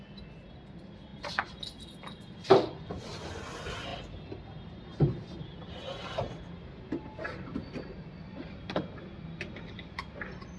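Handling noise at a washing machine: scattered knocks, clicks and rubbing, with a sharp knock about two and a half seconds in and another about five seconds in.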